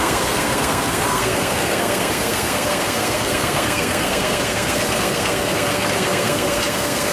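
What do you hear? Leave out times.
Old John Deere two-cylinder tractor engine running steadily under load, pulling a working corn picker through standing corn, in an even rapid pulsing beat.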